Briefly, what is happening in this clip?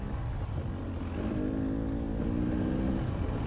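Fuel-injected single-cylinder two-stroke engine of a KTM 300 XC-W TPI dirt bike under way on a trail, revving up and down: its pitch climbs again and again with each burst of throttle.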